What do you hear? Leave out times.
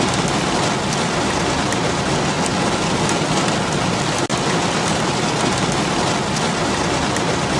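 Heavy rain falling on a car's roof and windows, heard from inside the car as a dense, steady sound with plenty of low weight.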